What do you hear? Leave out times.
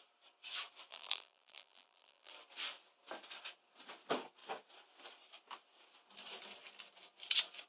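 Irregular rustling and light handling noises of someone rummaging among small parts for screws.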